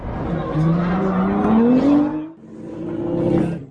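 A car engine revving hard, its pitch rising steadily for about two seconds before dropping away, then a second burst of revs that cuts off suddenly at the end.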